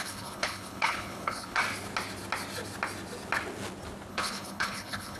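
Chalk writing on a chalkboard: short, sharp taps and scratches as each stroke is made, about two a second.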